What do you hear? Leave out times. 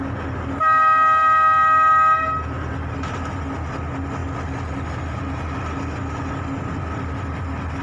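A small launch boat's engine running with a steady low drone.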